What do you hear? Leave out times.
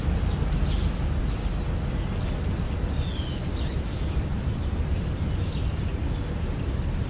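Short, high bird chirps scattered through the first two-thirds, over a steady low outdoor rumble.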